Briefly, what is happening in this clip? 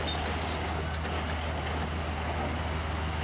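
Diesel dump truck engine running steadily while the hydraulic hoist tips the loaded bed and the dirt slides out.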